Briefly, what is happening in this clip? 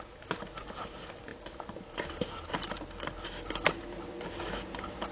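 Camera handling noise: scattered light clicks and rubs as the camera is adjusted.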